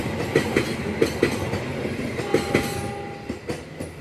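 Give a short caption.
Passenger train carriages rolling past.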